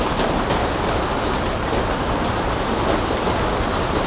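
Steady rain falling on city streets: an even hiss of rain with small drops spattering through it.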